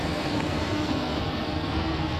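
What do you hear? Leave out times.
Electric locomotive-hauled train rolling slowly over the rails and growing louder as it approaches.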